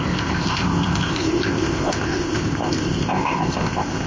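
People chewing chicken satay pulled off bamboo skewers: a scatter of small sharp clicks and mouth smacks over a steady low hum.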